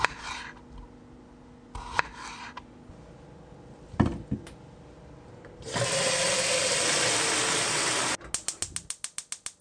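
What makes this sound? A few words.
knife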